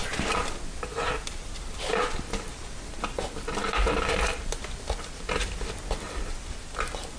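Waxed polyester threads being worked into micro-macramé knots: faint, irregular rustling and scratching as the threads are drawn through the fingers and pulled tight, with hands brushing the hardboard macramé board.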